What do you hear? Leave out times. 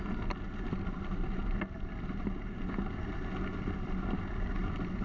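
Steady, loud rush of wind buffeting and tyre rumble on a mountain bike's helmet- or bar-mounted GoPro as it rolls along a dirt canal towpath. A few faint clicks come through.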